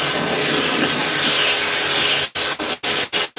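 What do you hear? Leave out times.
Pet grooming dryer blowing air through its hose nozzle onto a Persian cat's coat: a steady loud rush of air with a hissing edge.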